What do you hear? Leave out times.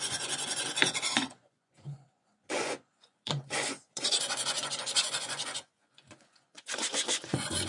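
Steel machete blade stroked back and forth on a sharpening stone, a steady scraping rasp in spells with short pauses.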